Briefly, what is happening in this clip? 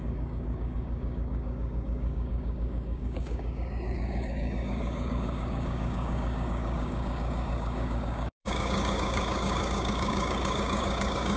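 Engine of a front-end loader running steadily.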